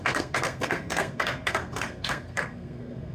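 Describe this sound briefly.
Congregation clapping in applause.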